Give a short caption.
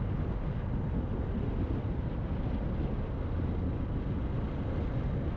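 Motorcycle engine running at a steady speed during a ride, with wind rushing over the microphone.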